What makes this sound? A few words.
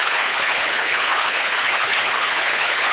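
insects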